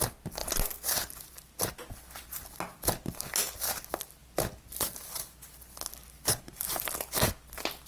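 Soft, fluffy butter slime squeezed, stretched and pressed flat by hand, giving irregular sizzly crackles, sticky tearing sounds and small air pops.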